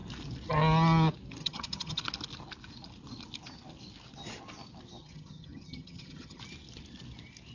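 A goose gives one short, low, steady call about half a second in. It is followed by quick, irregular clicking as the geese's bills peck the soaked oat flakes in a plastic tub.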